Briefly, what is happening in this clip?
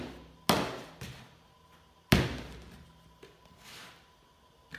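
Plastic canisters, a Clorox wipes canister and a plastic tub, being brought down and landing on a ping-pong table: a string of sharp thuds, each fading out.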